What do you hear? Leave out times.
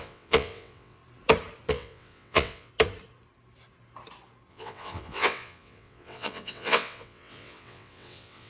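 Plastic battery-cable connectors of an EcoFlow Delta Pro Ultra being unplugged and handled against the battery cases: a string of sharp, irregularly spaced clicks and knocks.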